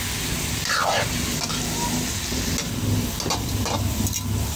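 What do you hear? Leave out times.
Spatula scraping and clacking against a metal wok while stir-frying sautéed bitter melon (ampalaya) with egg, with oil sizzling underneath. There are irregular clicks and scrapes.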